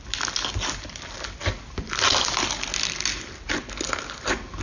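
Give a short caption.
Slime loaded with foam beads and plastic beads being squeezed and kneaded by hand: irregular bursts of crackling and crinkling with quieter stretches between.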